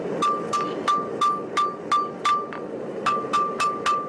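Hand hammer striking red-hot 4140 steel on an anvil while forging the peen of a cross peen hammer head. The blows come about three a second, each with a short bright ring: a run of eight, a brief pause, then four more.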